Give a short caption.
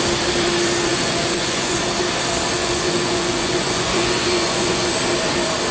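Jet engines of a taxiing Boeing 767-300 running at idle, a steady rush of jet noise with a held whine.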